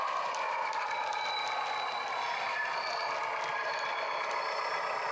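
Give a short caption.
A LokSound 5 DCC sound decoder in a Heljan OO gauge model of a GWR AEC diesel railcar, playing the railcar's diesel engine running sound through its small on-board speaker as the model runs along.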